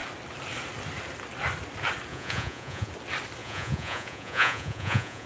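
A spatula scraping and tapping in a frying pan, with a few irregular strokes, as broken pasta with garlic and onion is stirred while it fries.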